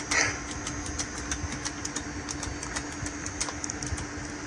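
A steady electrical hum from a powered-up sound system, with faint irregular clicks over it.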